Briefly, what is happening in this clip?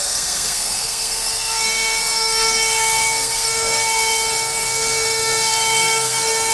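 Compact wood router's motor running at high speed while carving freehand into a wooden sign: a steady high whine whose pitch wavers slightly as the bit cuts.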